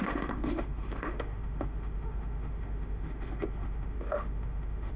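Plastic water bottle being handled and its lid worked: scattered light clicks and knocks of hard plastic, several in the first second and the sharpest about four seconds in.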